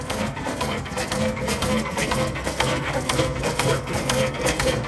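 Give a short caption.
1919 Hornsby 6 hp single-cylinder horizontal stationary engine running on its first start, its valve gear clicking and knocking in a regular beat under the steady run of the engine.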